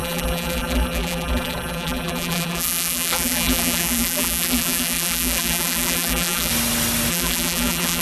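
Jerk-seasoned chicken breasts sizzling on the hot grates of a lit gas grill, the hiss growing stronger about two and a half seconds in as more pieces go down, over a steady low hum.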